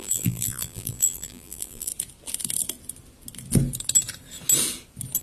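Fingers breaking apart small sapsap fish and picking through rice in a ceramic bowl, giving scattered light clinks and taps against the bowl with short crackling rustles between them.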